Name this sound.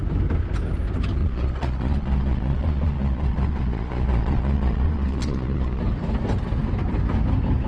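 tractor engine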